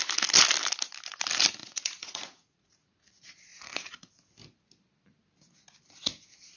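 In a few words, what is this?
card pack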